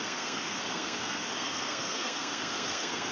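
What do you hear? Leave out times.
Mountain stream pouring over boulders in a small cascade: a steady, loud rush of white water close by.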